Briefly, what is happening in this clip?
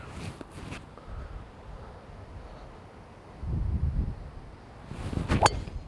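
A driver striking a golf ball off the tee.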